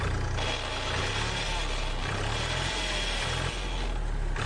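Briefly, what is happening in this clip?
A tractor engine running steadily at idle.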